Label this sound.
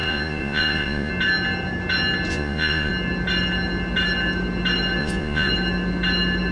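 train bell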